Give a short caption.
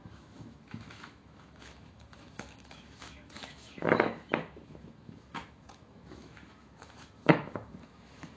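Tarot cards being gathered up from a cloth-covered table: soft sliding and tapping of the cards.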